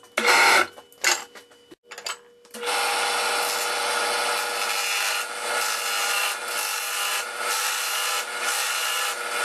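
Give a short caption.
A chisel cutting into a wooden block spinning in a drill press set up as a lathe.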